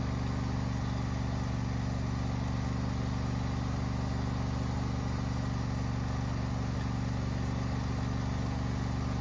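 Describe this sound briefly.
John Deere S120 riding mower's V-twin engine running steadily up close.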